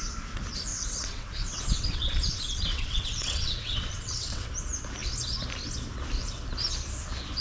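Small songbirds chirping and twittering in quick runs of short, high chirps, over a steady low rumble of street background.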